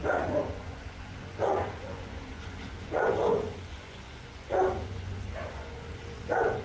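Young puppy barking: five short, high yapping barks spaced about a second and a half apart, the middle one doubled.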